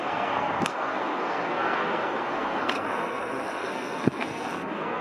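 Steady rushing noise of a Boeing 747-8F's four GEnx-2B turbofan engines as the jet rolls along the runway after touchdown. A short sharp click comes about four seconds in.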